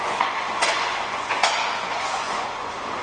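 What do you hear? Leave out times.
Ice hockey being played in an indoor rink: skate blades carving and scraping across the ice in a continuous rasp, broken by sharp irregular clacks of sticks and puck against each other and the boards, over a steady low hum.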